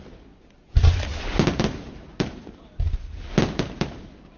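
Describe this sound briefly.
Fireworks display.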